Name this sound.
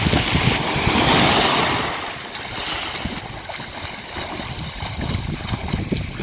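surf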